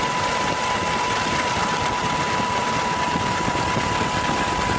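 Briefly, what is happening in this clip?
Steady engine drone with a constant high whine running through it.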